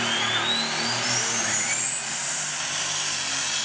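Heavy super stock pulling tractor's turbocharged diesel engine running flat out under load while pulling the sled, a loud roar topped by a high turbo whine that rises in pitch over the first two seconds and then holds.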